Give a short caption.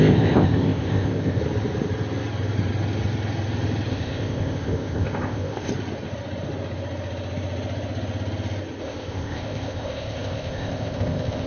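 Car engine running steadily at low speed as the car rolls along a dirt road, with a low hum and tyre noise.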